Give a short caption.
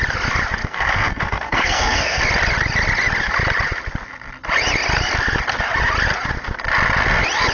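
HPI Savage XS Flux's brushless electric motor and geared drivetrain whining at speed as the truck drives over grass, heard from a camera mounted on the truck. The whine dips out briefly a few times.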